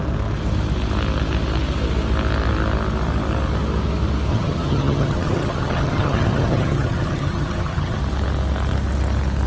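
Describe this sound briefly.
Single-engine Cessna light plane's piston engine and propeller running as it rolls along the runway.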